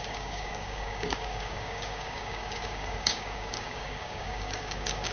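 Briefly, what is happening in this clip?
Wooden spatula knocking and scraping in a non-stick frying pan while chicken wings simmer in water, over a faint steady hiss of simmering.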